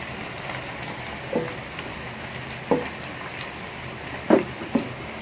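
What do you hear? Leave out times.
Wooden spatula scraping and knocking against a wok as a spice paste is stirred, over a faint steady sizzle of the paste frying in oil.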